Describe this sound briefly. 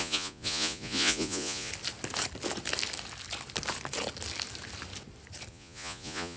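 Hands squeezing, kneading and folding a thick, bubbly slime, giving dense runs of sticky crackles and clicks as it is pressed and pulled, with a couple of short pauses.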